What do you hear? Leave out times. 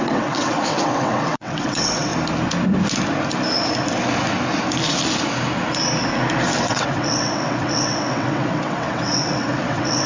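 Small clicks, taps and scratches of metal tweezers prying at the plastic lens unit and flex cables of a Canon PowerShot A490 compact camera as it is taken apart, coming in irregular clusters.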